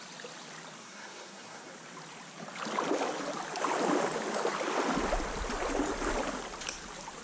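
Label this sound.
wading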